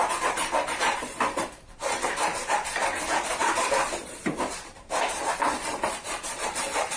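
Scissors cutting through coloured paper: a continuous run of crisp snipping and paper rustling, broken by two short pauses about one and a half and four and a half seconds in.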